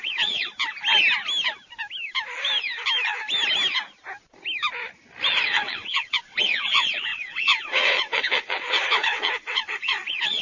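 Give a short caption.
A large flock of coots and wigeon calling together: many overlapping whistled calls, with harsher lower calls beneath them.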